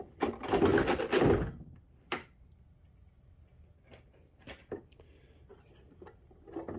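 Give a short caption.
Hands fitting parts and wiring into a plastic electrical enclosure.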